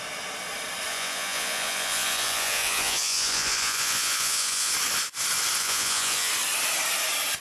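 Oxy-fuel torch flame hissing steadily as it heats a seized track-roller bolt head red-hot to free it. The hiss drops out for an instant a little past halfway and cuts off near the end.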